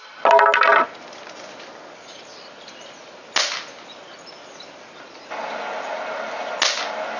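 Three sharp cracks about three seconds apart: a .177 spring-piston break-barrel air rifle firing pellets through a chronograph into putty. A brief rapid rattle follows the first crack. The rifle has a weak, worn mainspring and is shooting under 300 fps.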